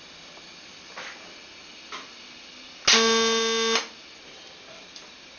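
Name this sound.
welder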